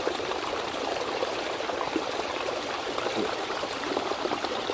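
Hot spring water running and splashing steadily as it spills down over rocks into a small pool.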